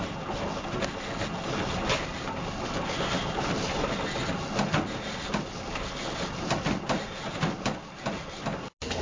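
Home exercise bike being pedalled: a steady mechanical whirring with scattered clicks and knocks.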